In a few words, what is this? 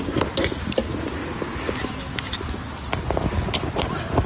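microphone handling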